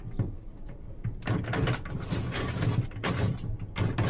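Hand-turned cast-iron ice-shaving (gola ganda) machine shaving a block of ice: after a few light clicks, rough scraping strokes of the blade through the ice begin about a second in, coming about twice a second.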